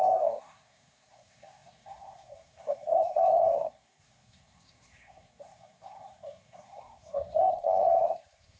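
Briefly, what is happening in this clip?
Spotted dove (tekukur) cooing.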